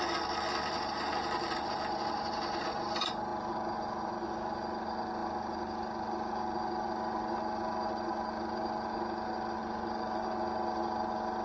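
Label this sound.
bandsaw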